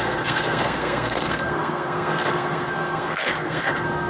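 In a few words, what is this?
footsteps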